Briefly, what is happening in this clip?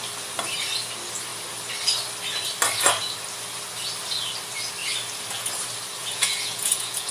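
Hot cooking oil crackling and sizzling from deep-frying tofu, a steady hiss dotted with small pops.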